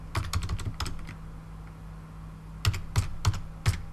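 Computer keyboard typing: two quick runs of keystrokes with a pause of about a second and a half between them.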